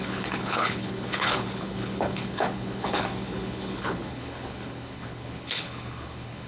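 Small clicks and rustles of a cardboard cigarette pack being handled and a cigarette drawn out, over a low steady hum. One sharp click about five seconds in.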